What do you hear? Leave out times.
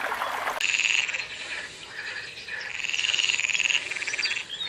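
Water churning and splashing as a crowd of koi jostles at the surface.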